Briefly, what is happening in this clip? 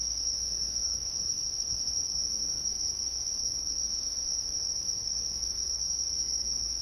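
Crickets chirping in a steady, unbroken high-pitched chorus.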